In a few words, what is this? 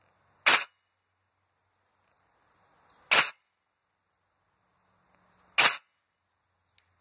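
airsoft rifle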